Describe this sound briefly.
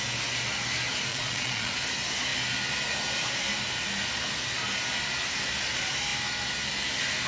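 Steady hiss of room tone with a faint low hum and no distinct event.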